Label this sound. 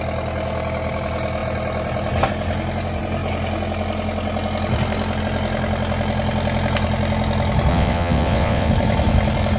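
backhoe loader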